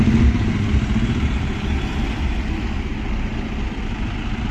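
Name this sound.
vehicle engine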